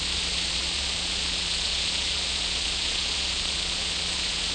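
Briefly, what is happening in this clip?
Steady low electrical hum with constant hiss and no other sound: the noise floor of a silent 8mm home-movie transfer.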